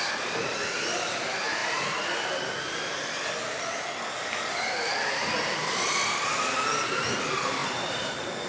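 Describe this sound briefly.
Several electric RC offroad buggies racing together, their motors whining in overlapping tones that rise and fall in pitch as the cars accelerate down the straights and brake into the turns.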